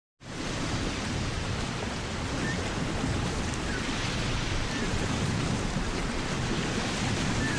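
Ocean surf washing on a shore, a steady rush of waves that starts suddenly about half a second in after dead silence.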